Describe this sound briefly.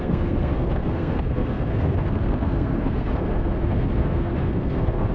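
Wind buffeting the microphone over the steady drone of a Can-Am Ryker 900's three-cylinder engine while riding, the engine note holding level with no revving.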